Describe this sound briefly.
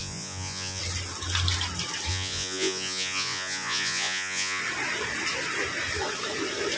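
Heavy rain falling steadily, a dense patter of many drops.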